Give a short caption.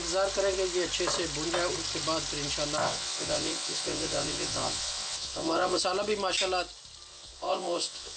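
Onion-tomato masala frying in oil and a little water in a steel pot: a steady sizzle.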